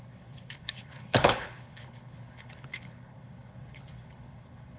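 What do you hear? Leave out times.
Small metal Dellorto carburettor parts clinking and clicking as they are handled on the bench.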